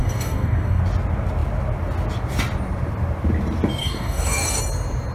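Wrench turning the forcing bolt of a bearing puller pressing on a front wheel hub, with a few sharp clicks of steel on steel and a brief high metallic squeal near the end as the bolt loads up, over a steady low hum.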